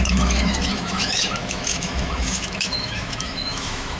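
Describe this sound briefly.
Small metal and plastic parts clicking and rattling in the hands as a motorcycle number-plate light, its small rings and nuts, is fitted to a plastic plate-holder bracket. The clicks come irregularly.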